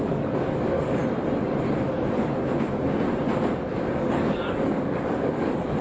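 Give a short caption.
Moscow metro train running through a tunnel, heard from inside the carriage: a loud, steady rush of wheels and motors with a constant hum.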